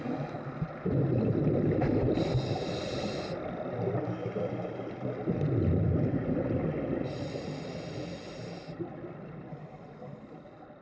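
Scuba diver breathing through a regulator underwater: rumbling exhaled bubbles alternate with a high hiss twice, then the sound fades out.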